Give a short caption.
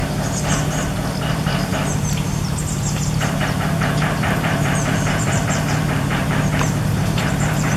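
Inland cargo ship's diesel engine running with a steady low drone.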